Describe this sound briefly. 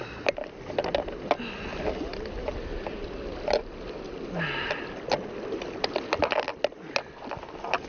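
River water rushing and splashing around an angler wading in a fast current, with frequent knocks and rubbing from handling the rod and gear close to the microphone.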